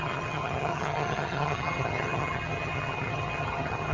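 Heavy diesel engine running steadily, a low rumble with a faint high whine held above it.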